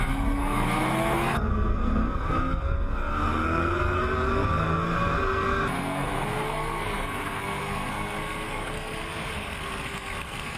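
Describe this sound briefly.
Two built, nitrous-fed fourth-generation Chevrolet Camaros with TH400 automatics, accelerating hard side by side. Their engines rise in pitch, drop at each gear shift and climb again several times.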